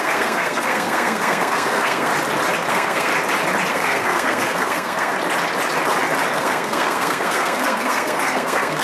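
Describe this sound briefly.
Sustained applause from the stadium crowd and the lined-up players: many hands clapping in a dense, steady patter that neither builds nor fades.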